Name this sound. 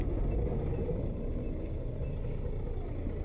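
truck rumble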